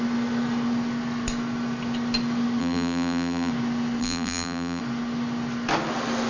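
Steady hum of a K&T 2HL horizontal milling machine's drive, with a few small metallic clinks. Then a single sharp clunk near the end as the spindle engages and the three-jaw chuck starts turning.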